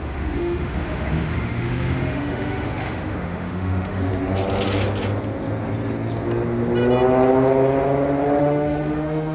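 City street traffic: vehicle engines running, and one accelerating with a slowly rising pitch through the second half, loudest a little past the middle. A short hiss comes about halfway through.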